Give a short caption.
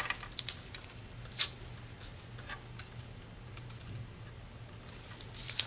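Laptop keyboard typing: irregular runs of key clicks with a few louder taps, over a steady low hum.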